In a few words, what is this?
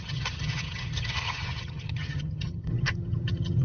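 paper wrapper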